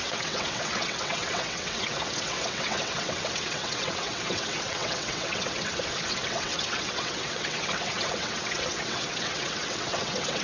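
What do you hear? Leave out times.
Steady rain falling, many single drops ticking over an even hiss.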